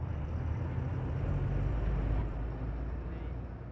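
Steady low rumble of a bus on the move, with engine and road noise heard from on board.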